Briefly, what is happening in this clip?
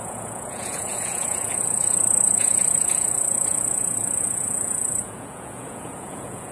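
Crickets trilling.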